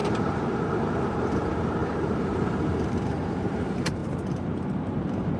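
Steady road and engine noise of a car driving along, heard from inside the cabin, with one light click about three and a half seconds in.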